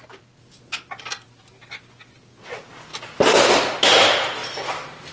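Scattered light clicks and taps, then a loud rustling scrape lasting about two seconds, starting sharply twice, followed by one more short scrape near the end: someone moving about and handling tools under a car.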